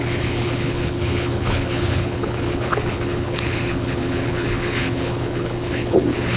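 Wooden pencil sketching lightly on paper: faint, scratchy strokes over a steady low hum.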